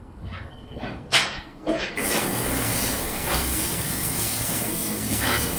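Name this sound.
spray wand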